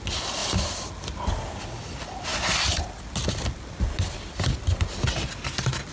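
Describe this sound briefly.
Cardboard and paper packaging of a Mac OS X Snow Leopard retail box being opened by hand: scattered rustling, scraping and tearing.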